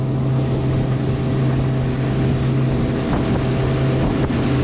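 Motorboat engine running steadily at speed with a constant low hum, with spray rushing off the hull and wind on the microphone.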